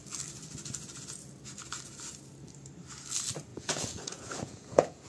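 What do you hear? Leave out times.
Crushed eggshell pouring from a plastic jar over a plastic scoop into a plastic bowl of potting soil, a dry crinkling rustle.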